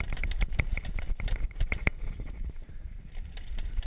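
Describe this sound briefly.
Mountain bike descending a dirt forest trail at speed: a steady low wind rumble on the camera's microphone over tyre noise on dirt, with frequent clicks and knocks as the bike rattles over bumps.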